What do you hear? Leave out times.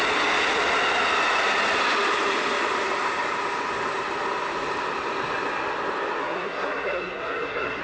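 A MaK G 1206 diesel-hydraulic locomotive hauling a yellow track tamping machine passes through the station.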